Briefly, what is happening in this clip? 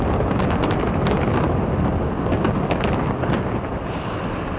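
Explosives implosion of a 32-story post-tensioned hotel tower.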